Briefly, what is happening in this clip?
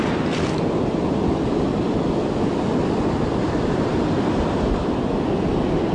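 Pacific surf washing and breaking around the wader, a steady rush that swells louder a few times as waves come through, with wind buffeting the microphone.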